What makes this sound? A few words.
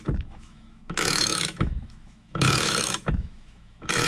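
ratchet wrench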